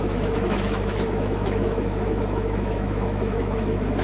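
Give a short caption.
Steady electric hum of a fish-tank pump, with scattered faint clicks and small splashes of water.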